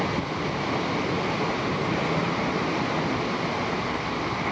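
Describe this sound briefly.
Tohoku Shinkansen E5-series train coupled to an E6-series Komachi passing at speed.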